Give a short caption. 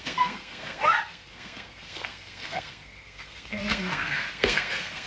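A man and a woman struggling on dusty ground.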